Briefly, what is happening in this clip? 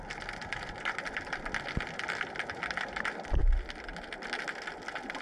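Underwater ambience picked up by a submerged camera: a steady, dense crackle of fine clicks.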